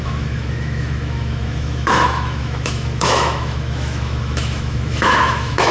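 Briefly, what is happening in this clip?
Pickleball rally.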